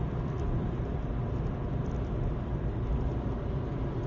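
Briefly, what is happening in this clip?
Steady road and engine noise inside a car cruising on a highway, mostly a low rumble.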